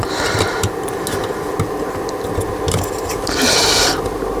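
Soldering work on a circuit board: scattered light clicks and scrapes of tools on the board, with a short hiss about three and a half seconds in, over a steady background hum.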